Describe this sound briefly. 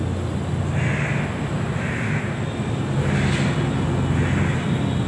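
A crow cawing again and again, short harsh calls coming in loose pairs, over a steady low hum.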